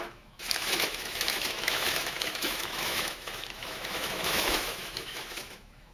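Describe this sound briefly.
Crumpled newspaper packing rustling and crinkling as a hand digs through it inside a cardboard shipping box.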